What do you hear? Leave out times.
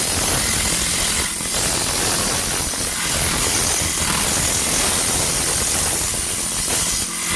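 Parkside 12V cordless reciprocating saw, mounted under a table as a precision saw, running and cutting through thin aluminium sheet: the motor's steady buzz with the blade rasping in the metal. The sound thins out at a few moments as the feed eases.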